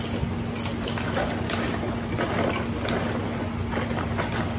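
Soft, irregular mouth sounds, lip smacks and clicks, from a man with pursed lips, over a steady low hum.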